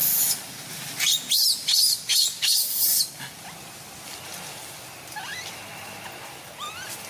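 Baby macaque screaming in distress while being handled roughly by its mother: a shrill scream at the start, then a quick run of about six short, high screams, trailing off into a few faint squeaks.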